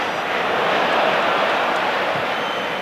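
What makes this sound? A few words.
crowd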